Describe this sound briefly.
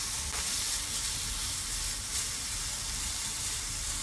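Skewered minced-beef köfte sizzling steadily in a hot ridged grill pan as they are turned.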